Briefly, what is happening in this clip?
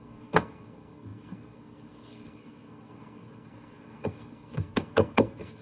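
Paratha dough being kneaded by hand on a countertop: irregular knocks and thumps as the dough is pressed, turned and pushed down.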